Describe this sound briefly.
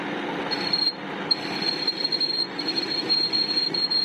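Metal lathe running in two spells.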